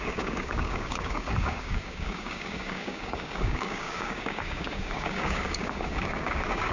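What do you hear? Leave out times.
Electric mountain bike riding fast on a dirt trail: wind buffeting the microphone and tyres running over loose ground, with scattered clicks and rattles.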